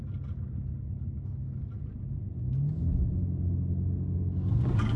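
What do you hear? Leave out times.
A 2009 BMW 335i's twin-turbo inline-six, heard from inside the car.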